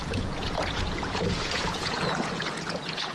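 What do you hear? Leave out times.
Moving river water rushing and splashing around a kayak's hull as it runs a shallow riffle, with many small quick splashes.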